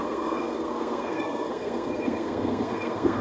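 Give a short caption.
Tow truck's warning beeper sounding a steady, evenly spaced series of short high beeps over a low engine hum. Vehicles pass on the road several times.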